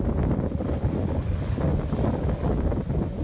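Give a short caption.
Strong wind buffeting the microphone over waves breaking and washing up on the shore.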